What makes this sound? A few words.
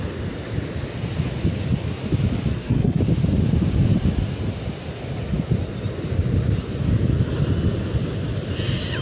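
wind, waves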